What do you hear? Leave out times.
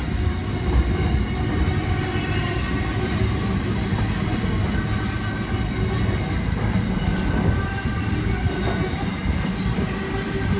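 Container wagons of a long intermodal freight train rolling steadily past on the near track: a continuous wheel-on-rail rumble with faint steady high tones over it.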